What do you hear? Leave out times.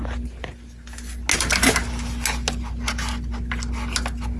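Scattered light metal clicks and taps of a small pry tool working at engine parts.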